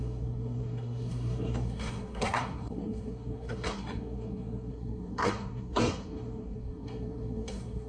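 Plastic clicks and knocks from a single-serve pod coffee maker being handled to brew a cup, with sharper knocks a little before two and a half seconds in and twice more about five and five and a half seconds in.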